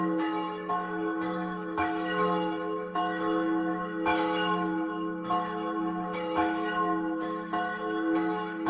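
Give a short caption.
Several swinging church bells ringing together, heard close up inside the belfry.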